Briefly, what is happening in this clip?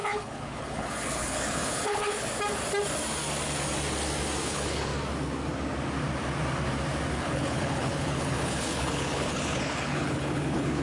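Trucks and buses passing on a road, with horns sounding.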